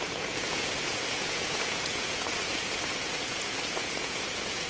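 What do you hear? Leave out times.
Steady rain falling on a surface, a dense patter with individual drops ticking through it.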